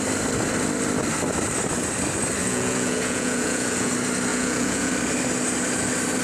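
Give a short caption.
Small motorcycle engine running steadily under way, heard from the handlebars.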